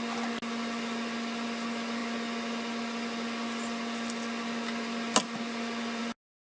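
A steady machine hum fills the room. About four and a half seconds in there is a single sharp knock as the paper cutter's gridded cutting board is set down on a plastic tray. The hum then cuts off suddenly near the end.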